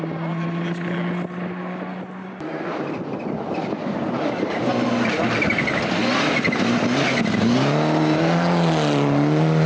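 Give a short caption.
Rally cars driven flat out on a slippery special stage, engines revving hard. The pitch climbs through each gear and drops sharply under braking and downshifts.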